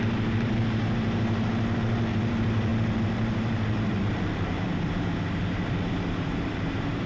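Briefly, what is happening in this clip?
Cessna 172's piston engine and propeller droning steadily, heard from inside the cabin.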